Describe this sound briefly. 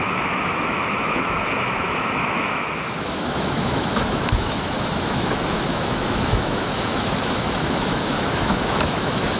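Whitewater rapids rushing and churning right around a kayak, heard close from a camera on the boat.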